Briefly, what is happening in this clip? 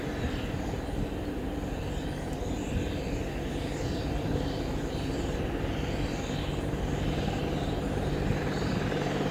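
AgustaWestland Apache AH1 attack helicopter coming in low and settling into a hover to land, its twin-turboshaft engines and rotors making a steady helicopter drone.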